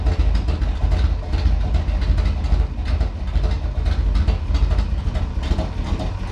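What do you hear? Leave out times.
1970 Chevelle SS 396 L34's big-block V8 idling with its electric exhaust cutouts open, so the exhaust leaves ahead of the mufflers.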